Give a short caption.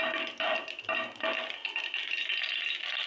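Mustard seeds spluttering in hot oil in a nonstick pan, the first step of a South Indian tempering.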